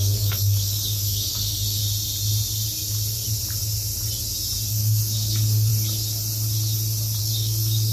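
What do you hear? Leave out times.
Cicadas singing in a dense, steady, high-pitched chorus.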